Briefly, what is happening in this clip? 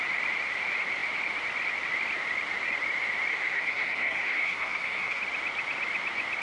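Chorus of frogs calling at night, many overlapping calls blending into a continuous high, rapidly pulsing trill over a steady hiss.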